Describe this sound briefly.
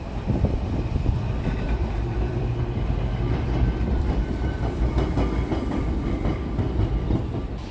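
Blackpool's illuminated heritage tram, styled as a steam locomotive and carriage, running past close by.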